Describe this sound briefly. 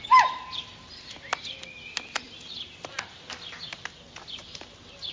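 Birds chirping.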